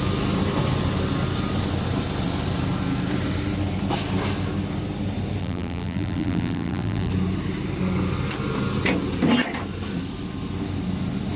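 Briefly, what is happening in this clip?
Ford F-550 Super Duty truck's engine idling steadily.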